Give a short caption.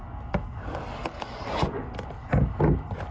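Trading cards and their clear plastic packaging handled: crinkling plastic, cards shuffled and rubbed against each other, with scattered small clicks and scrapes.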